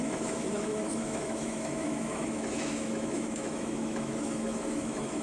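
A workshop machine tool running steadily: an electric motor hum with a fainter higher tone above it and a constant mechanical rushing noise.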